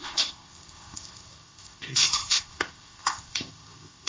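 A metal spoon and fork clinking and scraping against the inside of a stainless-steel electric cooking pot, about eight short, sharp clinks at uneven intervals, most of them in the second half.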